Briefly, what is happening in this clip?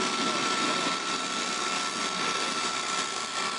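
MIG welding arc on preheated cast aluminum, fed with 0.047-inch Neptune aluminum wire.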